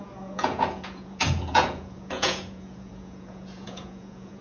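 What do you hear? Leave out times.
Steel kitchen utensils clinking and knocking.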